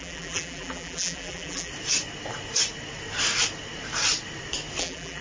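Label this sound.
putty spreading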